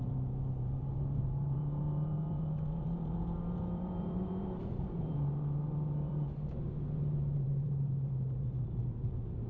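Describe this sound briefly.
Fiat 500 Abarth's turbocharged 1.4-litre four-cylinder engine under way, heard from inside the cabin.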